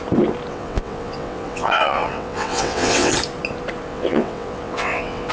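Sipping and slurping broth from a soup bowl held to the lips, in several short separate slurps with swallows and breaths between them.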